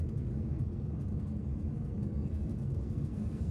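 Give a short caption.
Cabin noise of an Airbus A330-900neo on its landing roll at night: a loud low rumble of wheels and engines.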